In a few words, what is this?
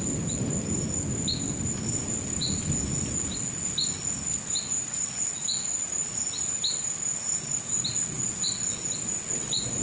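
thunder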